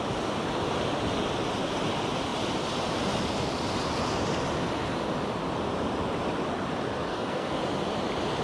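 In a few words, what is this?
ocean waves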